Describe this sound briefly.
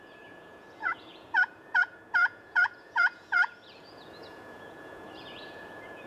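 Turkey yelping: two runs of about seven loud two-toned yelps, each note breaking from high to low, with a handful of short, sharp cutts between the runs.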